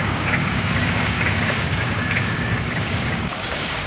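Motorbike engine drone from road traffic, a low steady rumble; about three and a half seconds in it cuts to a steady high insect buzz.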